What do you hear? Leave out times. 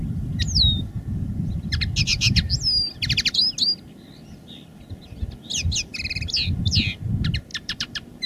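Common linnet singing.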